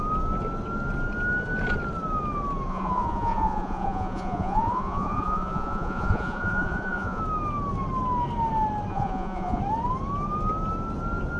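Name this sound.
siren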